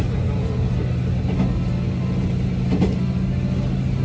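Diesel engine of a KiHa 120 railcar running with a steady, unchanging hum, with three short knocks about a second and a half apart.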